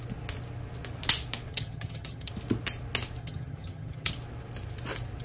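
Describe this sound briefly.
Wood fire crackling with irregular sharp pops over a steady low hum.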